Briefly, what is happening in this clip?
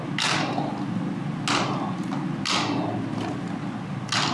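Small plastic toy doll accessories being taken from a box and set down one after another.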